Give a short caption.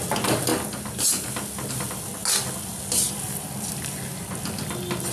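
Steel spoon stirring and scraping a thickening coconut and sugar-syrup mixture in a kadai, the mixture sizzling, with scattered sharp scrapes and taps of spoon on pan.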